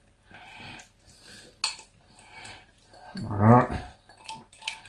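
Utensil scraping and clinking against the glass bowl of a mini chopper and a ceramic plate as chopped food is emptied out, with a few sharp clicks. About two-thirds through, a short hummed vocal sound rising in pitch is the loudest thing.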